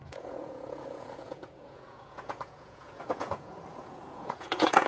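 Skateboard knocks and clacks on concrete: one sharp knock at the start, a few clacks about three seconds in, and a burst of loud pops and slaps near the end as the board is popped for an ollie and comes down.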